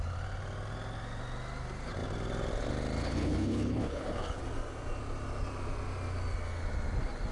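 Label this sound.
motorcycle engine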